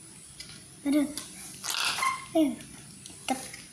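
A young girl's short exclamations and vocal noises, with a sharper noisy burst about two seconds in.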